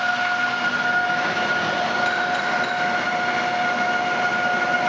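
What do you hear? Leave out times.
3000L vacuum mixer homogenizer running: a steady high machine whine over an even hiss, with no change in speed.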